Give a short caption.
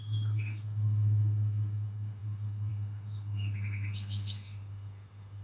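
A songbird giving three short bursts of rapid chirping notes, over a steady high insect drone.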